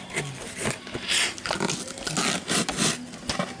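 Plastic stretch wrap and packing tape being pulled and peeled off a cardboard box by hand: irregular rustling and scraping in short bursts, with a few sharp clicks.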